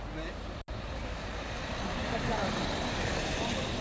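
Street ambience: passers-by talking and a motor vehicle approaching, its noise swelling from about two seconds in. The sound drops out for an instant just under a second in.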